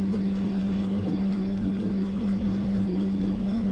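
A steady low hum, one constant tone that holds unchanged throughout, with no other sound standing out.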